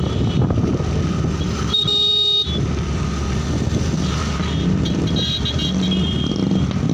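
Motor scooter engine running steadily under way on a wet road, with a vehicle horn sounding: one long blast about one and a half seconds in, the loudest sound here, and two shorter ones later on.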